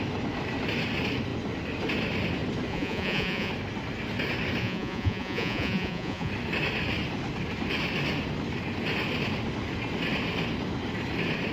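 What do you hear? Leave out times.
Freight train of double-stack container cars rolling past at speed: a steady, loud rumble of wheels on rail.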